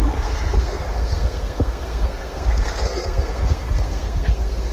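Low, steady rumble of wind and handling on a phone microphone held close over a shallow stream, with faint running water and a few light knocks.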